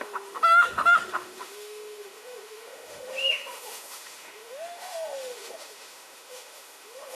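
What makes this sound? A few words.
chicken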